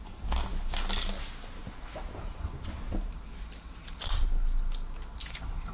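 Plastic sink-trap parts and drain strainer being handled and fitted together: rubbing, rustling and small plastic clicks, with one sharper click about four seconds in.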